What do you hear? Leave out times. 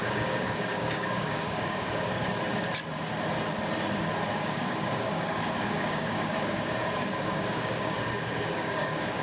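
Biro AFMG-48 meat mixer-grinder running under load, its motor and auger forcing meat through the grinder plate: a loud steady machine hum with several held tones, broken by a few brief knocks.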